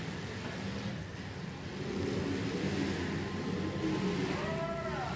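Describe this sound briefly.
Demolition derby cars' engines running and revving in the pit.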